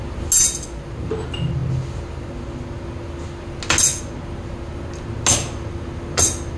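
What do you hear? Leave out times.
Steel kitchen utensils clinking.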